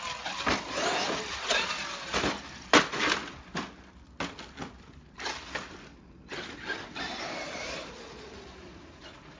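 Traxxas X-Maxx RC monster truck's brushless electric motor whining up and down as it drives over dirt jumps, with tyre noise and a series of sharp thumps and clatters from landings, the loudest about two and a half seconds in. Later there are fewer, lighter knocks, and near the end the motor whine falls away as the truck slows.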